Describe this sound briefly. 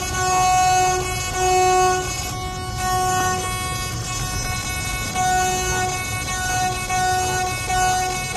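Savox servo whining as it drives and holds a model aircraft's control surface, a steady electric buzz that swells and fades in irregular pulses as the surface is pushed by hand.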